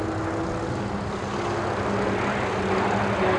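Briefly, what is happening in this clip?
Pilatus PC-9/A turboprop aerobatic aircraft flying overhead.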